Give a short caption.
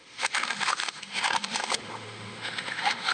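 A car tyre rolling over and crushing things on concrete.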